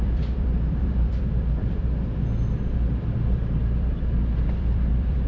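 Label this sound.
train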